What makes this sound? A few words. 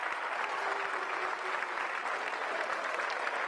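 applause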